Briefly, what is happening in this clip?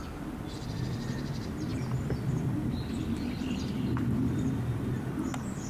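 Small birds chirping repeatedly.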